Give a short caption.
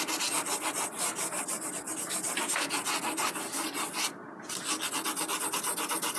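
AnB Eagle drawing pencil shading on drawing paper: fast, faint, scratchy back-and-forth strokes building up the bark texture.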